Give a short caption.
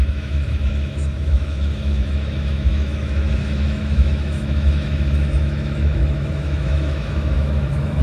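Wind rumbling and buffeting on the microphone over the steady hum of a farm machine's engine.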